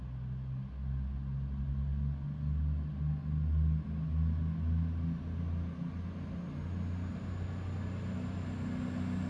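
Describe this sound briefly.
CrossCountry Class 221 Super Voyager diesel-electric multiple unit running into the platform and slowing to a stop, its underfloor diesel engines giving a deep drone.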